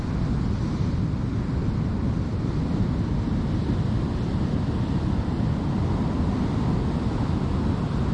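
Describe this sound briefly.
Ocean surf washing over a rocky shore, with wind buffeting the microphone.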